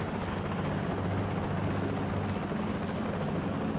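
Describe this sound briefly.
Helicopter in flight.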